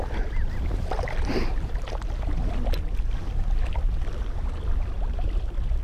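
Wind buffeting the microphone with a steady low rumble, over choppy lake water lapping against the shoreline rocks.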